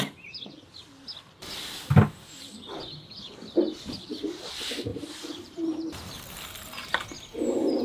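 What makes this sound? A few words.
knife chopping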